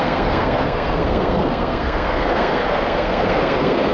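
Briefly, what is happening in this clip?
Sea swell washing and surging against a rock ledge, with wind buffeting the microphone.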